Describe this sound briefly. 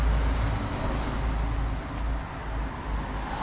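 Street traffic.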